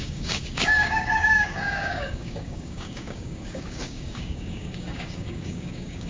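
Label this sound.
rooster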